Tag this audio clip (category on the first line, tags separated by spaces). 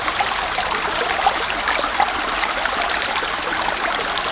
Sound effects > Natural elements and explosions
natural river flowing